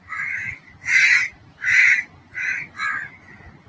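A bird calling: five short calls in a row, about two-thirds of a second apart.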